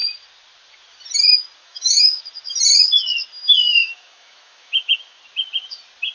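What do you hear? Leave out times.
Several small songbirds singing and chirping.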